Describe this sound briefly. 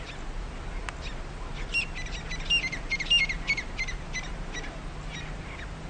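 Grey francolin calling.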